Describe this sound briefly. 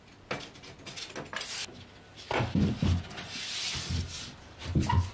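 Hands working plasterboard at a ceiling: faint clicks and rustles.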